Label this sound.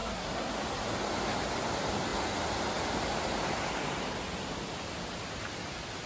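stream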